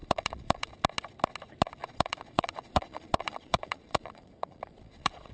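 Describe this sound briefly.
Rapid clatter of a small dog's gait, picked up by a camera strapped to its back.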